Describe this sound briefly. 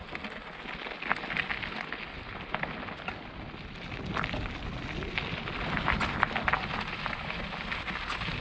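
Knobby 29-inch tyres of a Kona Mahuna hardtail mountain bike rolling over loose gravel and rocks, a steady crackle of stones with many sharp ticks and rattles.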